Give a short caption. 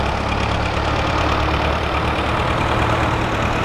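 Vintage tractor engines running as the tractors drive slowly past in a procession.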